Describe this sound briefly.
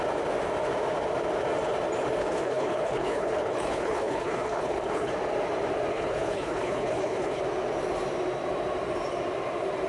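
Singapore MRT train running at speed, heard from inside the carriage: a loud, steady rumble and rush of wheels on rail.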